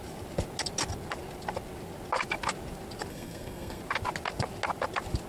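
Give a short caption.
Wooden jigsaw puzzle pieces clicking and tapping as they are picked up, shuffled and set down on a cork board: many quick, irregular light clicks.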